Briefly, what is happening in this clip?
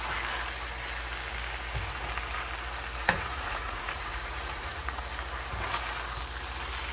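Chicken and water spinach sizzling steadily in a skillet as they are stir-fried with wooden spatulas, with occasional sharp knocks of the spatulas against the pan.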